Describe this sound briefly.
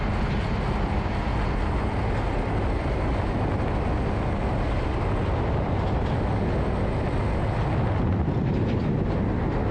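Container semi-trailer trucks rolling past at close range: steady tyre noise and diesel engine sound from the heavy wheels and tractor units, unbroken throughout.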